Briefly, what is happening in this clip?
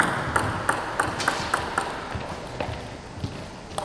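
Table tennis ball bouncing on a hard surface, about a dozen clicks coming quicker and fainter as it settles.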